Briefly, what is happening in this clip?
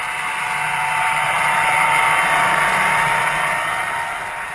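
Small motorboat's outboard engine running steadily at speed.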